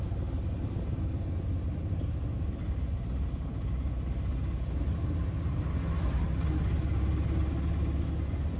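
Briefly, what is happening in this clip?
Auto-rickshaw engine running steadily as the three-wheeler drives along, heard from inside its open-sided passenger cabin together with road noise.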